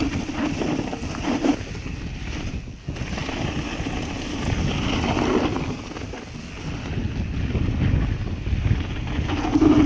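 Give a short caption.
Mountain bike riding a snowy forest trail: a steady rumble of tyres and rattling frame, with wind on the microphone.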